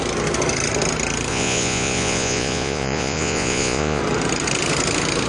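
Single-stage snow blower running steadily while clearing snow.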